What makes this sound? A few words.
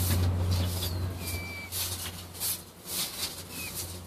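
rustling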